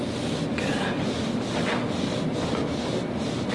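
Soft rubbing of hands on the patient's ankles and shoes, then a single short crack near the end as the chiropractor pulls on both ankles: the ankle joints releasing.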